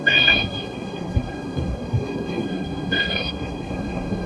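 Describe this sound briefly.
Blue jays giving three short, harsh calls.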